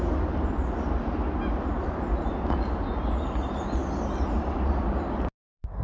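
Steady outdoor ambience: a low rumble under an even hiss, with a few faint bird chirps. It cuts out for a moment near the end, followed by a couple of dull thumps.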